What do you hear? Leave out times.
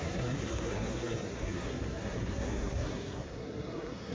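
Ocean surf washing and breaking over coastal rocks, a continuous rushing, with wind buffeting the microphone.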